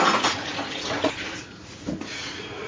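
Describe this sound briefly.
Dishes and cutlery clinking and clattering in a kitchen sink during hand washing-up, with water splashing.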